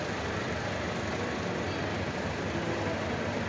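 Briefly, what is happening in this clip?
Intercity coach running at low speed as it pulls out of the bus terminal, a steady engine rumble mixed with the general hum of the terminal.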